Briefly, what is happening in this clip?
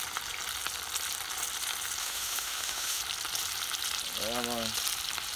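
Food frying in a pan of hot oil over an open fire: a steady sizzle with scattered small crackles.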